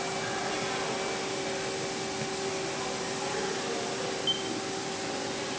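CNC lathe spindle running at a steady speed: a constant hum with a steady whine. Two short high beeps from the control's keypad, about four and a half seconds in and again near the end.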